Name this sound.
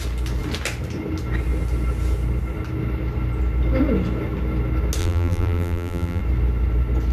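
room hum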